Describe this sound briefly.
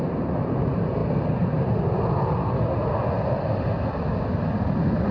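F-22 Raptor jet fighter's twin Pratt & Whitney F119 turbofans at takeoff power.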